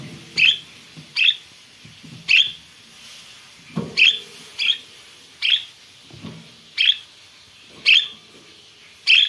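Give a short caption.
Budgerigar calling.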